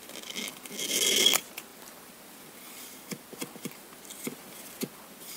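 A plastic squeegee scraping over an adhesive sticker to press it flat on a plastic case: one short scrape about a second in, lasting under a second. Otherwise near silence with a few faint taps.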